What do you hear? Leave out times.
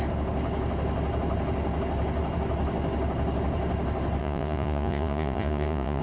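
Caterpillar C9 ACERT diesel engine of a 2003 Neoplan AN459 articulated bus, heard from on board: a steady engine hum.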